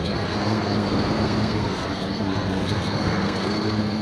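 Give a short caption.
Electric motors and propellers of the X550AIOP multirotor, heard through its onboard keychain camera. They buzz and whine steadily, the pitch wavering up and down as the throttle is corrected in flight.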